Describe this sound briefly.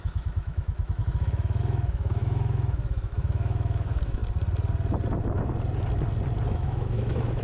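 A small motorcycle engine running steadily, heard from on the bike, with a heavy low rumble on the microphone.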